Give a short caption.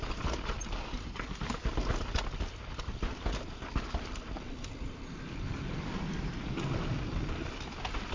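Propain Spindrift AL 29 enduro mountain bike descending a rough forest trail: knobby tyres rumbling over dirt, roots and rocks, with many irregular sharp knocks and rattles from the bike as it hits bumps.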